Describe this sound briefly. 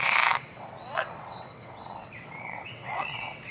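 Frogs croaking.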